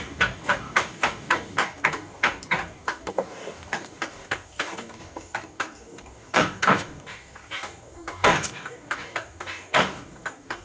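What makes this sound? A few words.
mallet and chisel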